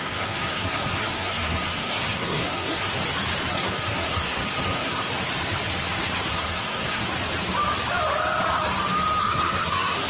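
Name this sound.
rooster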